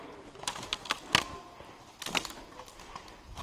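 Footsteps crunching through dry leaf litter and snapping dead twigs on a woodland slope: irregular crackles, sharpest about half a second in and again near the middle.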